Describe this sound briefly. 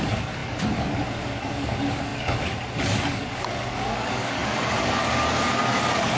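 Peterbilt 520 garbage truck driving up, its engine growing louder as it nears.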